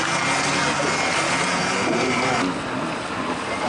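Steady outdoor background noise with faint, indistinct voices.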